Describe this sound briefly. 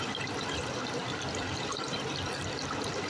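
Shallow river water trickling and babbling over and between stones, a steady splashy flow full of small drips and gurgles.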